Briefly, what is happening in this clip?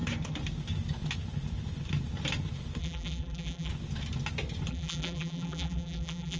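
Wood fire burning in a Pomoly tent stove: a steady low rushing from the flames.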